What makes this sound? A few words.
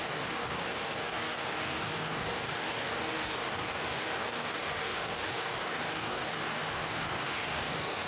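room noise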